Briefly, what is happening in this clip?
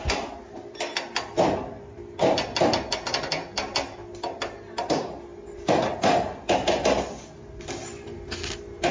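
Thin steel door-frame sections clinking and tapping as pieces are fitted together, mixed with the crackle of a stick welder tacking the joints. Quick irregular clicks and knocks run throughout.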